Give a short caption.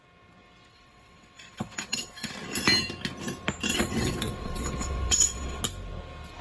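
Steel parts clinking and knocking as they are handled and set down on a concrete floor.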